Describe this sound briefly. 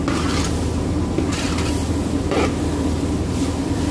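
Long steel spoon stirring and scraping tender jackfruit and grated-coconut stir-fry (idichakka thoran) in a large aluminium pot.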